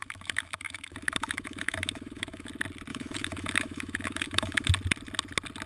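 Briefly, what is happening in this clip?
Motorcycle engine running while riding over rough meadow, heard from an onboard camera, with many sharp knocks and rattles from the bumpy ground.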